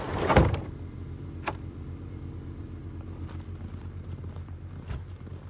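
Overhead garage door pulled down by hand, rattling along its tracks and shutting with a bang about half a second in, followed by a sharp click, over a steady low hum.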